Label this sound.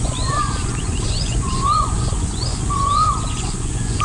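bird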